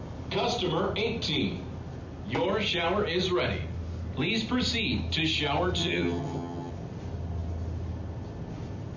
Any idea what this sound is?
Sound effects > Human sounds and actions
"Your Shower Is Ready" intercom voice at Truck Stop
Sound of pre-recorded voice at truck stop, advising customer that their "shower is ready". Recorded at Love’s in Providence Forge, Virginia.
gas-station, intercom, petrol, pre-recorded, rest-stop, shower, truck-stop, voice